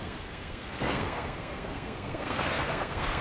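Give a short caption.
Storm at sea: a steady, loud rush of wind, rain and surf, with about eight brief surges of breaking waves.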